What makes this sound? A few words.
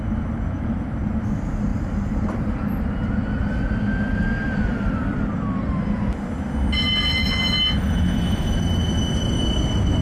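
tram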